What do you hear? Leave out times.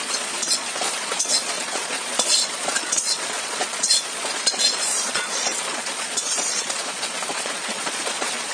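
Metal spatula scraping and stirring whole spices as they dry-roast in an aluminium kadai, the seeds and dried chillies rattling and clicking against the pan over a steady hiss.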